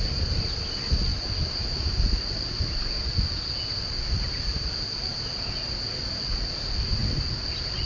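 A steady, unbroken high-pitched drone of insects over a low, uneven background rumble.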